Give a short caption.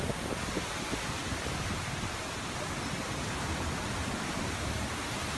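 Turbulent floodwater rushing through a concrete spillway: a steady, even rush of water with no breaks.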